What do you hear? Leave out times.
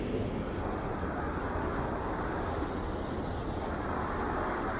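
Heavy surf breaking, mixed with road traffic, with wind rumbling on the microphone.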